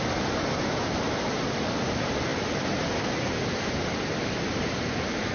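A river swollen by heavy rains, its water rushing steadily.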